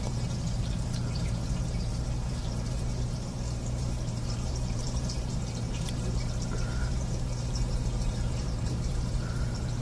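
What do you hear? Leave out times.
Reef aquarium's circulating water: a steady trickling, dripping sound over a low, even pump hum.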